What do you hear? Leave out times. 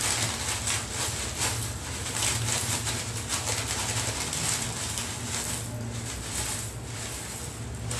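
Plastic bag of corn flakes crinkling as the flakes are crushed and shaken out onto a plate, a dense run of crackles over a steady low hum.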